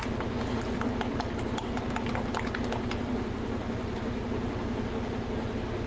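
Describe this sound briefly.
Washing machine on a long spin cycle, making a steady mechanical drone with a constant hum.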